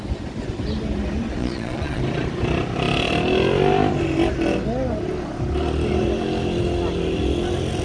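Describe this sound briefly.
A car driving slowly, its engine and road noise heard as a steady rumble from inside the cabin.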